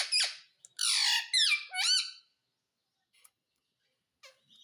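Indian ringneck parakeet squawking: a quick run of short calls, then loud harsh squawks with sliding pitch for about a second and a half. After a pause, a faint steady high tone comes in near the end.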